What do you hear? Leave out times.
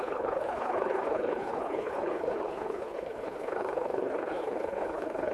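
Steady mechanical drone of a jet parked at the gate and its ground equipment on an airport apron, with no sudden events; the aircraft's engines are not yet running.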